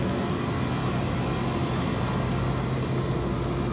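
Steady low hum under a faint, even hiss: background room tone with no distinct events.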